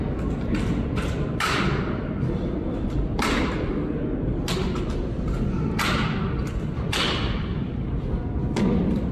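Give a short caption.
Drill rifle being spun, caught and slapped between the hands and against the body, a dozen or so sharp smacks at irregular intervals with a short echo after each.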